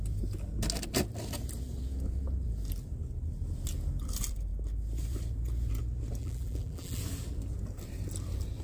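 Eating and drinking in a truck cab: small clicks, rustles and crunches of a fork, food and a drink can, with a few sharper clicks about half a second in, over a steady low hum.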